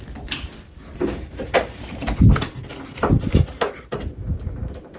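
Hand screwdriver tightening sheet-metal screws into a washer-dryer's steel frame: scattered small clicks and taps, with louder knocks about two and a half and three and a half seconds in.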